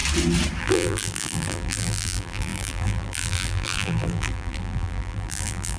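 Kitten playing with a wand toy on a hard floor: a quick run of scratchy rustles and light clicks, dense through the first half, with a couple more near the end.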